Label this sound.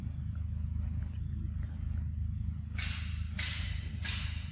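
monkey eating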